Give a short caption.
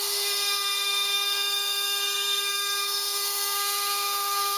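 DeWalt compact router spindle on a CNC machine running at a steady whine as its bit cuts select pine, with a hiss of cutting over it. The pitch shifts slightly now and then as the load on the bit changes.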